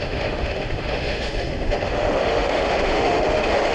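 Steady scraping hiss of Trikke Skki ski blades sliding over cold, dry snow, swelling a little about two and a half seconds in.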